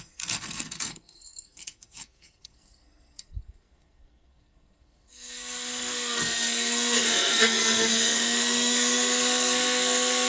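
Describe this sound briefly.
Scattered clicks, taps and rattles of small hard objects being handled.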